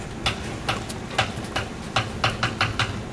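Dry-erase marker writing on a whiteboard: a faint, irregular run of light taps and scrapes as the tip strikes and drags across the board.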